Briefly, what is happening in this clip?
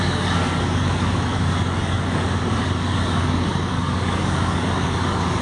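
Steady low mechanical hum with a rushing hiss over it, unchanging throughout, like a running engine or heavy machinery.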